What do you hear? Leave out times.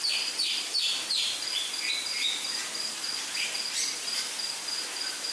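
Crickets trilling steadily in a fast, high, even pulse over a light rain hiss, with birds singing in several short bursts of chirps and whistled notes.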